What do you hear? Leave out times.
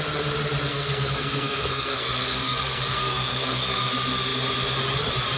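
Quadcopter drone's electric motors and propellers whining close up, a steady multi-tone hum whose pitch shifts as the drone manoeuvres.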